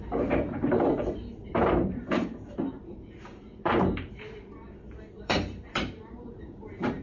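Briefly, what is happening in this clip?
Pool balls clacking against each other and knocking on the table as they are handled and rolled out onto a pool table.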